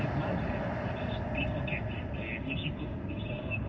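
Steady road and tyre noise inside a car cruising at highway speed, with talk-radio voices faint underneath.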